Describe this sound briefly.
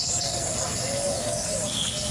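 Birds calling over and over, short arched notes mixed with high buzzy trills.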